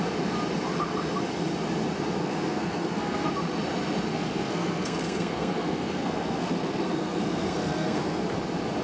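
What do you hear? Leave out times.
Twin jet engines of a taxiing Boeing 737 airliner running steadily at taxi power, a constant even roar and hiss.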